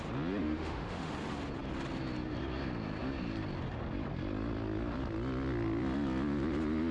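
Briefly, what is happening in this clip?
The 2022.5 Husqvarna FC250's single-cylinder four-stroke engine is revving hard and dropping back over and over as the throttle is opened and closed and the gears are shifted. It is heard from a helmet-mounted camera.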